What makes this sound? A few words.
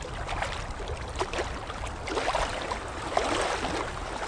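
boat hull water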